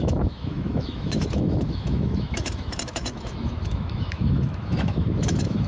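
Wind buffeting the microphone of a camera on a moving bicycle, with scattered rattling clicks as the bike rolls over the road. A loud bump comes right at the start.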